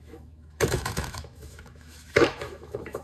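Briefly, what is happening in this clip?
Oracle cards being handled and laid on a wooden desk.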